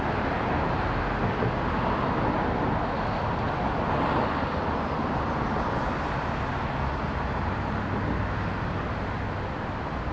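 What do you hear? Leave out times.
Steady freeway traffic noise, an even rush of passing vehicles.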